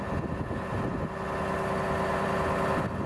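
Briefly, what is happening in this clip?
Mercedes-Benz 2429 truck's diesel engine running steadily, driving the Schwing concrete pump's hydraulics as the boom unfolds. The engine note and a hydraulic hum shift a few times as the load changes.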